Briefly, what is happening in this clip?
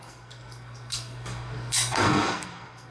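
9mm pistol gunshots, about six fired at uneven intervals, two of them in quick pairs, each with a short echoing tail. A steady low hum runs underneath.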